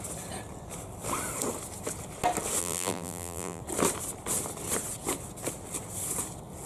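Canvas bag being held open and rummaged through: fabric rustling and scraping in short irregular bursts, with one sharp click about two seconds in.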